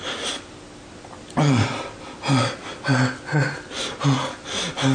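A man's voice in short breathy sounds, gasping and exclaiming, reacting to the burn of the Paqui One Chip. A falling cry about one and a half seconds in is the loudest, followed by several brief voiced sounds.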